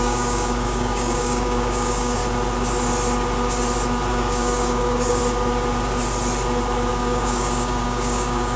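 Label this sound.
spray paint can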